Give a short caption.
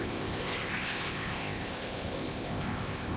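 Metro-North train running past on the tracks.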